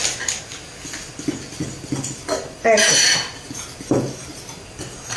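A metal spoon clinks and scrapes against a ceramic bowl as flour, sugar and baking powder are stirred together by hand, in scattered small ticks. About two and a half seconds in there is one short, louder vocal sound.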